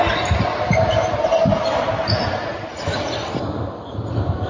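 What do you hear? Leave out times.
A basketball bouncing on a hardwood court as play goes on, with irregular thuds, over voices of players and spectators.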